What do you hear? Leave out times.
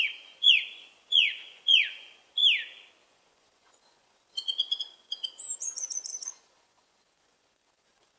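Birdsong: assorted short chirps and whistled notes.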